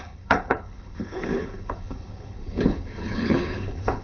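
Plates and a cutting board being set down and slid across a wooden countertop. A few sharp knocks in the first second and another near the end, with rubbing and scraping between.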